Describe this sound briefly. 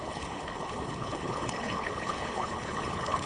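Underwater ambience heard through a diving camera's housing: a steady muffled hiss with scattered sharp clicks, broken a few times by short bursts of bubbling.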